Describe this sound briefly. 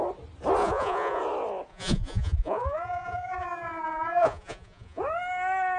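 Grey kitten giving three long, drawn-out growling yowls, with a hiss-like stretch and a brief bump between the first two; a cat warning off a hand reaching for the toy it is guarding.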